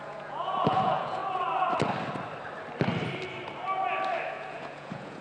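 Three sharp thuds of footballs being kicked, the loudest about halfway through, echoing in a large indoor hall, with voices calling out between them.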